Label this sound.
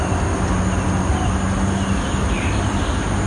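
flowerpecker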